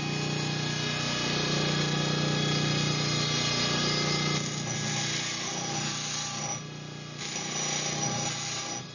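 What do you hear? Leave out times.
An electric grinding tool's motor running steadily.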